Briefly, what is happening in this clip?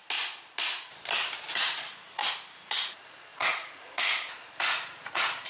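Wooden stakes being driven into sandy ground with a wooden club.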